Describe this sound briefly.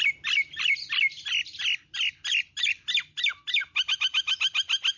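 Common myna (jalak nias) singing hard, a loud chattering stream of rapid, sharp squawking and whistled notes in long runs, with short pauses between them.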